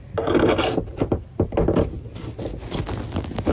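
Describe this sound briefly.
Plastic pry tool scraping and working along the seam of an all-in-one PC's plastic back cover.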